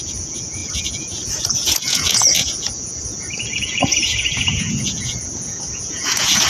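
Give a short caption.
Insects buzzing steadily at a high pitch. Over it, a baitcasting reel whirs in two short spells and clicks.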